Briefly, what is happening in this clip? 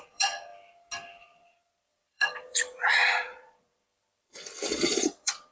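Close-up eating sounds of rice porridge spooned from a ceramic bowl.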